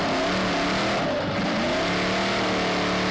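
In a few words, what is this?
race car engine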